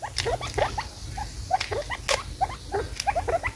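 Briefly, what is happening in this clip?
Francolins pecking seed off a wooden tree stump: a quiet, irregular patter of small taps in short clusters.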